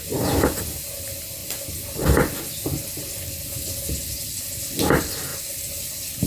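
Kitchen knife slicing through raw potato onto a wooden chopping board: a few separate cuts a couple of seconds apart, the two clearest about two and five seconds in.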